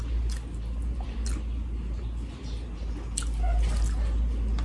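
Close-up eating sounds: chewing with wet, squishy mouth smacks and scattered small clicks as sisig and fried rice are eaten by hand, over a steady low rumble.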